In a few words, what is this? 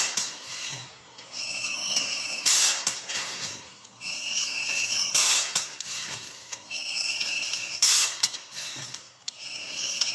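packing machine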